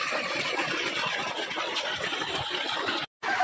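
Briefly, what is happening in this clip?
Steady running water and splashing as goat intestines and tripe are rinsed by hand in aluminium pots.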